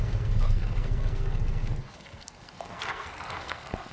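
African elephant giving a deep, low rumble for about two seconds, which stops abruptly. Then comes soft trickling and splashing of water in mud, with one dull thump near the end.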